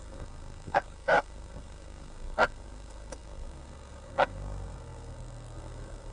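Low steady hum inside a car, picked up by an in-car camera recorder, with four short sharp clicks. About four and a half seconds in, the low hum grows a little louder.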